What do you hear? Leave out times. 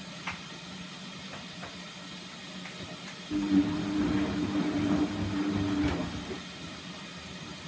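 Cups and cutlery clinking over a steady background hiss and hum.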